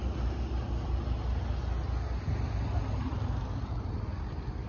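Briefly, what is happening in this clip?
Road traffic driving past on the bridge roadway.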